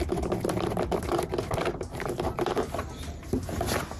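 Flathead screwdriver turning the worm screw of a stainless steel hose clamp tightened around an aluminium spar: rapid, irregular metallic clicking and scraping, with a few stronger clicks near the end.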